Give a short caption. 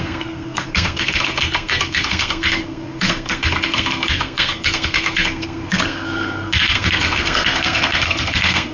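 Computer keyboard typing in three quick runs of keystrokes separated by short pauses, with a few single key clicks between them.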